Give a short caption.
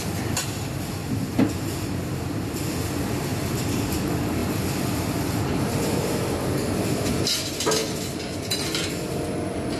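Fiber laser cutting machine running: a steady machine noise.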